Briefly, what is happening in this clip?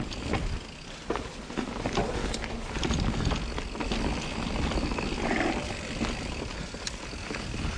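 Enduro mountain bike ridden fast down a forest singletrack. Tyres roll over packed dirt and dry leaves with a steady rumble, wind rushes over the microphone, and the bike clatters and knocks over bumps and roots.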